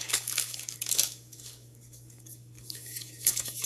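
Foil wrapper of a Magic: The Gathering set booster pack crinkling and tearing as the pack is opened, with a cluster of sharp crackles in the first second or so, then softer handling with a few clicks near the end.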